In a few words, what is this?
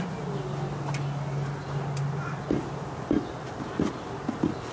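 knocking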